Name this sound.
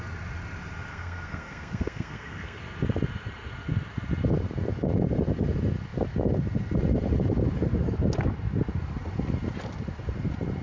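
car trunk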